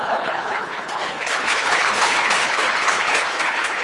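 Theatre audience applauding.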